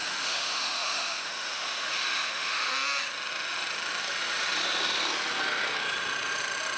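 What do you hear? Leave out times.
Small nitro (glow-fuel) engine of an RC monster truck running with a steady high-pitched buzz.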